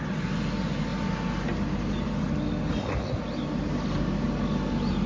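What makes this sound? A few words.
backhoe loader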